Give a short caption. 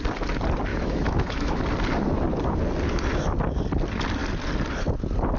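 Mountain bike rolling fast down a dirt trail: wind buffeting the camera's microphone over a steady tyre rumble, with frequent small clatters and rattles from the bike over the rough ground.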